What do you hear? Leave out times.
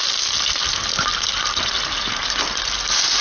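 Onion half on a fork sizzling and crackling in smoking-hot oil as it is rubbed around a heavy steel saj pan made from a harrow disc, with some scraping on the steel. The oil is being burnt onto the pan to season it.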